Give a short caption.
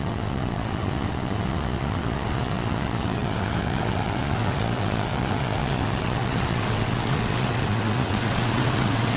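Large farm machinery engine, from the harvesting combine or the grain buggy tractor, running steadily at constant speed: a deep, even hum under a broad mechanical rush.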